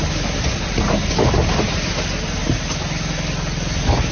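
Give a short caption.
Mitsubishi Delica D:5's clean diesel engine running steadily at low speed on a rough forest track.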